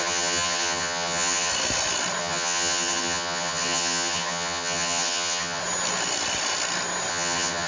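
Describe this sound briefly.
Abrasive chop saw with the cut end of a steel all-thread rod held against its spinning wheel at about 45 degrees and turned, grinding the burr off the threads.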